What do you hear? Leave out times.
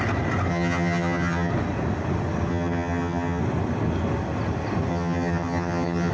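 WDM-3D diesel-electric locomotive's ALCO 251 V16 engine running with a steady low rumble as it approaches along the track. The wheels rumble on the rails.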